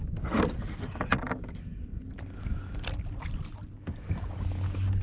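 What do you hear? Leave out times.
Water sloshing against a fishing kayak, with scattered knocks and splashes on the hull as a caught fish is handled aboard.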